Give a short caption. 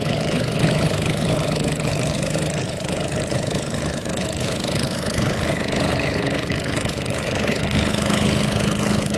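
An engine running steadily, a continuous drone with no change in level.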